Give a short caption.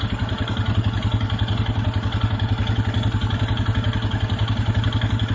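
ATV engine idling steadily with a low, even hum.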